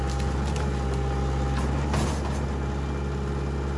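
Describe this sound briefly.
Kioti compact tractor's diesel engine running while it drives with a front-loader bucket full of logs.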